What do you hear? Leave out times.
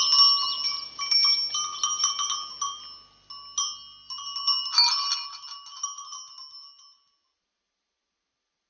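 Livestock bells, like those on a grazing flock, clanking and jangling irregularly with many overlapping ringing strikes.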